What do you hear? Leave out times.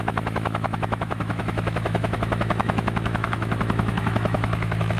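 Bell 212 helicopter hovering low and settling to land.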